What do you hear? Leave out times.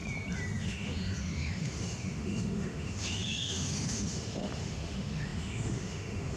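Common nightingale singing: a run of varied short phrases.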